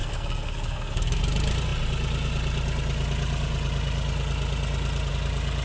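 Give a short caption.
John Deere 5105 tractor's three-cylinder diesel engine running steadily under load while pulling a two-bottom reversible mouldboard plough through the soil, growing louder as the tractor comes closer.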